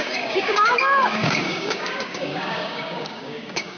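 Sharp clacks of hollow plastic Easter eggs knocking into a bucket and on a hard floor, the loudest about one and a half seconds in. Background chatter and a short high-pitched voice run alongside.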